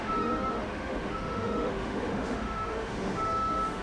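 A vehicle's reversing alarm beeping at one steady pitch, about once a second, over a constant low rumble of engine and street noise.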